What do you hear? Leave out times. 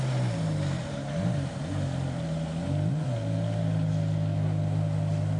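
Personal watercraft engines running on open water, their pitch rising and falling as the riders throttle through turns.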